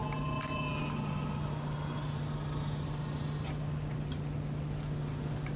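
Steady low hum, with light clicks and taps from a 35mm film negative being handled on a hinged metal enlarger negative carrier, the sharpest a double click about half a second in and another about five and a half seconds in.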